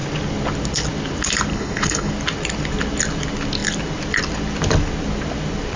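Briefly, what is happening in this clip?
A person chewing a mouthful of fried chicken sandwich, faint.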